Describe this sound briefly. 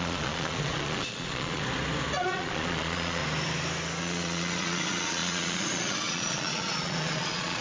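Parading lorries driving slowly past with their diesel engines running and tyres hissing on wet tarmac. Several short truck-horn blasts are sounded through it.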